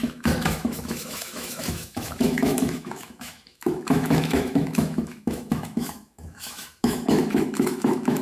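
Wire whisk beating egg into spinach batter in a stainless steel bowl: a fast, rattling run of clicks as the wires strike the bowl, in four bursts with short pauses between them. A low droning tone sounds under the clicking in the same stretches.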